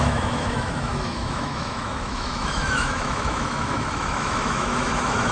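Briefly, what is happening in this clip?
Volvo A30E articulated dump truck's diesel engine running.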